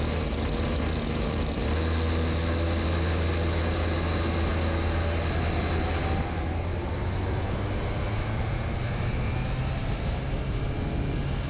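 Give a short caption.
A pack of cadet-class two-stroke kart engines, with the camera kart's own engine closest.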